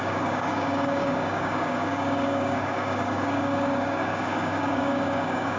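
Electric mixer's motor running steadily at one constant speed, with a steady hum, its wire whisk beating batter in a stainless steel bowl.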